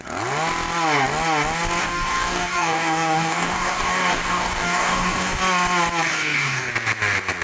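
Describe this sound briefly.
Ryobi EKK-2620 two-stroke brush cutter engine running at idle.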